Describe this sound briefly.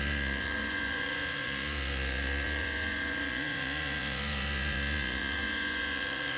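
Tormach PCNC 1100 CNC mill cutting an aluminium disc with an end mill.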